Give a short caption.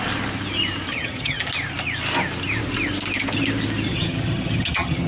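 Scattered metallic clicks and clinks of a ratchet wrench turning a stud extractor on a seized, heated stud.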